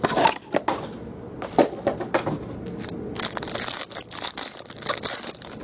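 Foil wrapper of a football card pack crinkling and tearing as it is ripped open by hand, the crackling strongest from about halfway through. Before that, a few sharp clicks and taps as the box and pack are handled.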